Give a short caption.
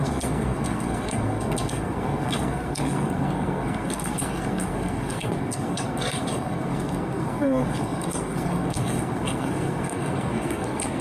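Eating at the table: a fork clicking against a bowl and chewing, heard as many scattered sharp clicks over a steady low background hum.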